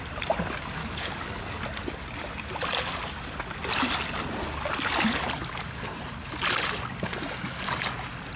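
Small waves lapping and splashing against the rocky lake shore in irregular swells, over a low steady hum.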